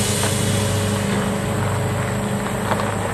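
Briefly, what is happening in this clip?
A heavy truck's engine running steadily at low revs as the rig with its fifth-wheel trailer and tote dolly backs slowly over gravel.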